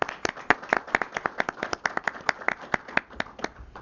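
A small audience clapping briefly. The separate, distinct claps come several a second and stop near the end.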